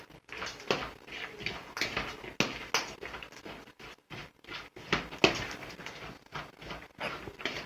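Sliced cucumbers being tossed with salt by hand in a plastic bowl: faint, irregular wet rustling and patter.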